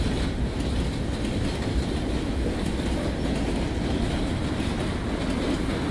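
Freight cars of a Kansas City Southern train rolling past: a steady rumble of steel wheels on the rails.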